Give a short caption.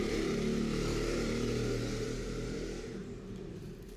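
Small kitchen knife slicing onion pieces on a plastic cutting board.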